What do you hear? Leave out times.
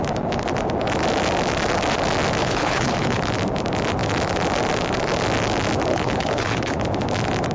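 Steady rush of wind on the microphone of a moving motorcycle, with the Honda Deauville NT650V's V-twin engine running at an even cruising speed underneath.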